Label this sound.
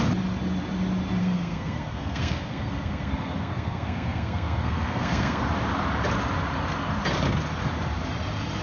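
garbage truck engine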